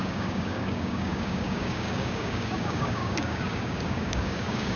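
Riverside city ambience: a steady low hum under a wash of noise, with faint distant voices. Two short sharp clicks come late on, the second the loudest.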